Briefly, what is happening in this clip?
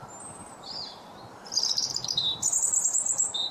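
A male common blackbird sings phrase after phrase with short pauses between them.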